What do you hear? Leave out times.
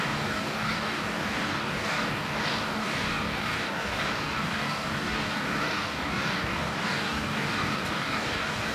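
HDPE raffia tape stretching line running: a steady machine drone of motors and rollers, with a few constant hum tones and a faint, even ticking over it.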